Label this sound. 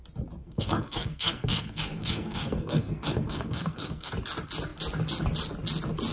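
ratchet driver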